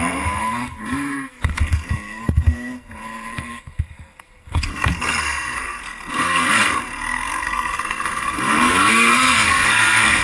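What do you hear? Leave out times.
Two-stroke dirt bike engine on the move.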